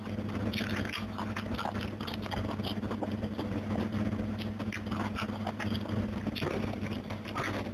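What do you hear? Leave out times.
Close-miked mouth sounds of eating by hand: chewing and crunching crispy fried fish and rice, with many small crackly clicks and the wet squish of fingers working the food.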